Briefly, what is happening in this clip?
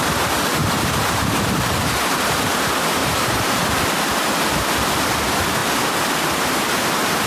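Water pouring steadily over a stepped weir and rocky cascade, an even rushing noise.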